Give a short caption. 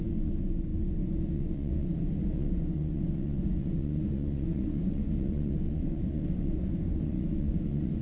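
Boeing 767-300ER engines at takeoff power heard from inside the cabin during the takeoff roll and initial climb: a loud, steady rumble with a steady low drone.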